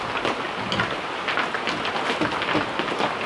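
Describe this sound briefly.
A cant hook biting into a squared log on a sawmill bed as the log is levered over.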